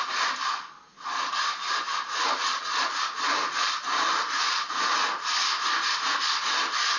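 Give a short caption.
Sandpaper rubbed by hand on an old wooden fireplace mantel in quick back-and-forth strokes, sanding off old paint and stain.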